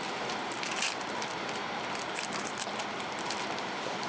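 Steady room hiss, with a few faint crackles and clicks from foil booster packs and trading cards being handled.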